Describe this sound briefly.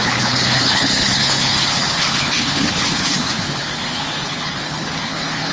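Road traffic: a vehicle towing a flatbed trailer drives past close by.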